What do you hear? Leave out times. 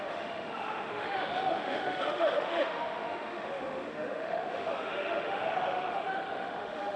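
Indistinct voices of a crowd of spectators talking and calling out, a steady chatter with no single clear speaker.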